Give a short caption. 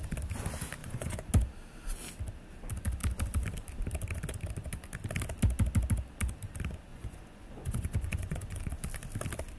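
Typing on a computer keyboard.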